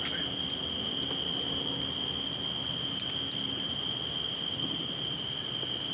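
Crickets keeping up a steady, unbroken high-pitched night chorus, with two faint clicks a little after three seconds in.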